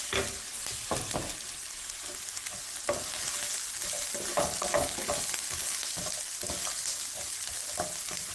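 Diced potatoes, green beans and onion sizzling in oil in a skillet, with a wooden spatula scraping and knocking against the pan now and then as they are stirred, a cluster of knocks about four and a half seconds in.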